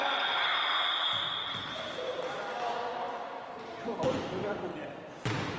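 Basketball play on a hardwood gym floor: the ball bouncing amid players' voices, with two sharp bangs about four and five and a half seconds in, echoing in the large gym. A high, steady tone is held through the first two seconds.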